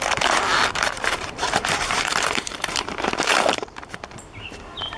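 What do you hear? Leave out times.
Cardboard backing of a toy car's blister pack being torn and peeled away by hand.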